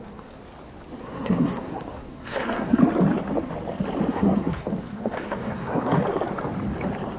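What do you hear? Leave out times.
Canoe paddle strokes.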